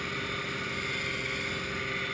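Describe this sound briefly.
Vintage snowmobile's two-stroke engine running steadily at cruising speed, heard from the rider's seat.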